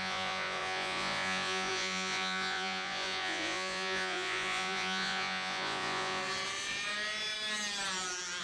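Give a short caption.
The two small engines of a twin-engine, four-wing control-line model plane run at full speed as it circles the pilot.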